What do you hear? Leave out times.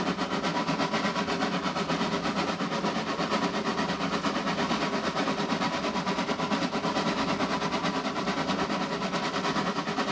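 LB&SCR A1X Terrier 0-6-0 tank steam locomotive running along the line.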